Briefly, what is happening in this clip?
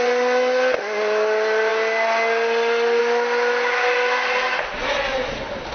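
Ford Fiesta S2000 rally car's naturally aspirated 2.0-litre four-cylinder engine at full throttle. The revs climb steeply again and again, with abrupt drops at each gear change. It runs loud throughout.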